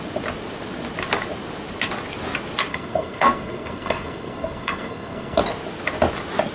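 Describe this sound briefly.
A plastic card scraper chopping cold butter cubes in a glass bowl: a run of light, irregular ticks and taps of the scraper against the glass.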